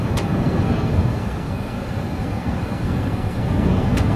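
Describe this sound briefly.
Strong wind gusts buffeting a car, heard from inside the cabin.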